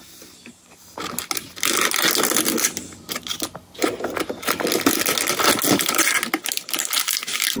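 Paper and cardboard crinkling, rustling and tearing as a cardboard advent calendar compartment is opened by hand and its contents pulled out. It starts about a second in, as a run of irregular crackles.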